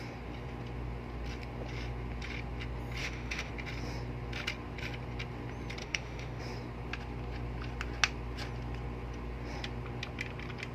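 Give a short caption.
Small scattered clicks and rattles of a spring-type airsoft M1911's internals being handled: the plastic cylinder and spring assembly knocking and sliding against the pistol frame.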